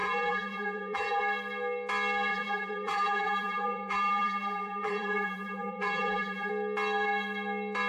Pl. du Château, Frazé, France - Frazé - église Notre Dame
Frazé (Eure et Loir)
Église Notre Dame
Une seule cloche - Volée